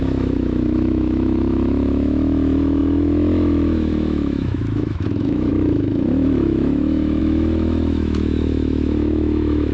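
X-Pro Titan 250cc dirt bike's single-cylinder four-stroke engine running at a steady speed on the trail. Its pitch dips and wavers briefly about halfway through, then settles back to a steady note.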